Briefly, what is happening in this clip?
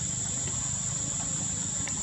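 Steady outdoor background noise: a constant high-pitched hum over a low rumble.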